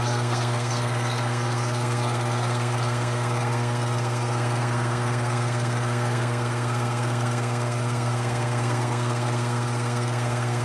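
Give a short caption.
Freight train cars rolling past on the rails: a steady low rumbling hum.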